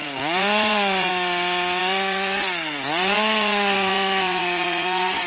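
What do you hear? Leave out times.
Stihl MS 382 two-stroke chainsaw ripping a plank lengthwise into boards.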